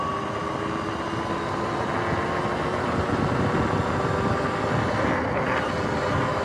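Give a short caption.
Sur-Ron X electric dirt bike's motor and freshly replaced chain drive whining as it rides.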